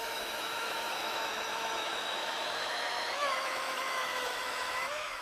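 Milwaukee M18 FUEL 2727 cordless chainsaw's brushless motor and chain running at full speed, bucking through a log of wet, freshly cut oak: a steady high whine over the rasp of the chain. The pitch dips briefly about three and a half seconds in as the chain bites, then the saw winds down near the end.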